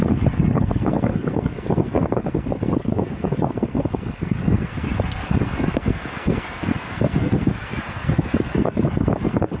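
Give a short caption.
Wind buffeting the microphone.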